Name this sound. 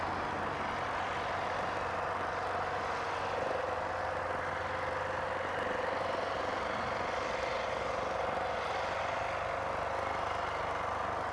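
airship engine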